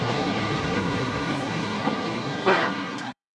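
City street traffic noise, steady, with one short car horn toot near the end; the sound cuts off abruptly about three seconds in.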